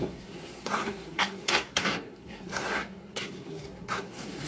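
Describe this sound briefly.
Steel spoon scraping and knocking against a frying pan in irregular strokes as an onion and capsicum filling is stirred, over a steady sizzle of frying.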